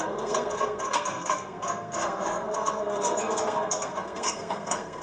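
Quick, irregular metallic clicking and clinking as the two nuts clamping the carbide tray at the base of a calcium carbide acetylene generator are loosened.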